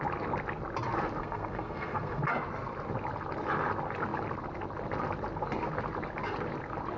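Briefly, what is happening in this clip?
Thick beef curry gravy simmering and bubbling in an aluminium karai, stirred now and then with a spatula.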